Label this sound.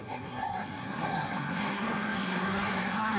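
race car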